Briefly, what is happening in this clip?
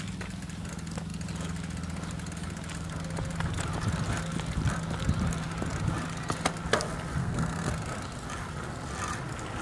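Bicycle being ridden over a bumpy asphalt road, picked up by a phone held in the rider's hand: a steady rumble of tyres and rattling.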